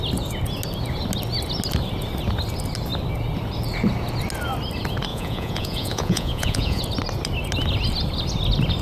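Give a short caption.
Forest birds chirping and trilling continuously, over irregular knocking footsteps on a wooden boardwalk.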